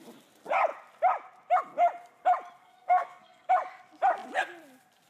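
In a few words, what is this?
dog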